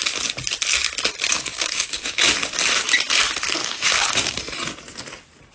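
Foil-lined trading card pack wrapper being torn open and crinkled by hand: dense crackling that stops about five and a half seconds in, followed by a couple of faint clicks.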